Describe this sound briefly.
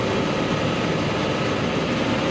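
John Deere 6430 tractor running steadily under load, heard from inside the cab while it pulls a stalk-chopping implement through corn stubble.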